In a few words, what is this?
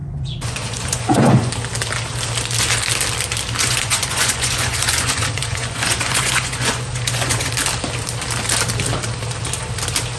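plastic bag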